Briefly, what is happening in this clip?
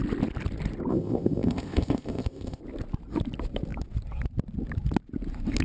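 Muffled underwater sound of a swimming pool picked up by a submerged camera: low rumbling water movement and gurgling bubbles, with scattered clicks.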